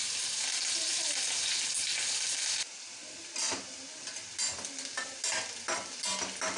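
Chopped onion sizzling loudly in hot tempering oil in a stainless steel kadai. About two and a half seconds in, the sizzle drops abruptly and a spatula stirs the onion, scraping and clicking against the pan about twice a second over a softer sizzle.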